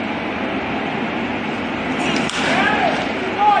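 A wooden baseball bat hitting a pitched ball: one sharp crack about two and a half seconds in, over steady low background noise.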